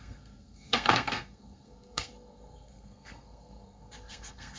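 Spectra AD marker being picked up and used: a short swish about a second in, a single click just after two seconds, then a few quick, faint, scratchy strokes of the marker tip on paper near the end.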